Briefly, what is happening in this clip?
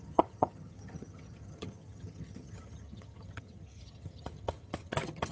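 Butane blowtorch heating PVC electrical conduit over a steel rebar mat, with a faint hiss under sharp clicks and knocks from the pipe and torch against the rebar.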